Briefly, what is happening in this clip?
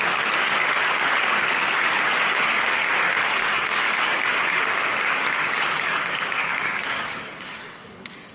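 Audience applauding in a hall.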